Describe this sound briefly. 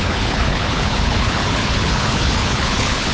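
Steady rushing roar of the Sgwd-yr-Eira waterfall, about 25 feet high, with a low rumble under the hiss.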